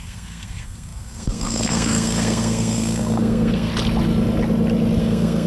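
A kayak's small motor switches on with a click about a second in, then runs with a steady low hum, with water rushing past the hull as the kayak moves off.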